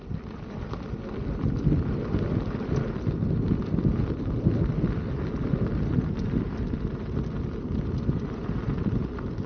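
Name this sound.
wind noise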